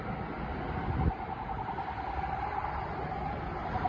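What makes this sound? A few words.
siren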